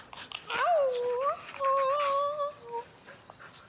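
A dog whining and howling in three drawn-out calls during play: the first bends up and down, the second is held level, and the third is short. Light clicks and rustles of the dog mouthing a hand come before the calls.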